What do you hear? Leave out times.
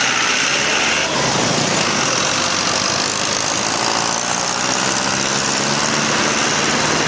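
Motorcycle taxi's engine running on the move through city traffic, rising and falling in pitch as it speeds up and slows, under a steady rush of wind and traffic noise.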